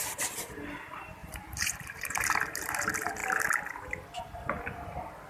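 Water poured from a container into a small terracotta pot of freshly sown soil, splashing and trickling in irregular spells as the pot fills and bubbles. A single click about four and a half seconds in.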